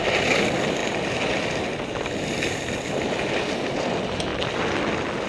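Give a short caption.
Skis sliding and scraping over packed snow, with wind rushing over the microphone.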